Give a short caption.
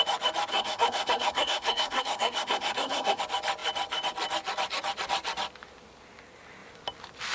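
Hand saw cutting through a log in quick, even strokes, the blade ringing.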